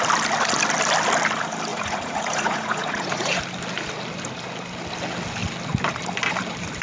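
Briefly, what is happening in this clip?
Lake water lapping and slapping against a kayak hull.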